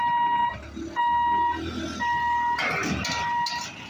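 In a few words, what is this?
level crossing alarm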